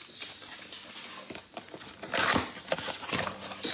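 Trading-card packs and cards being handled: soft rustling with a couple of sharp clicks about two and a half seconds in.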